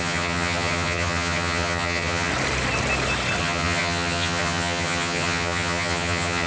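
Steady trickle of running water at a fish pond, with a low steady hum underneath.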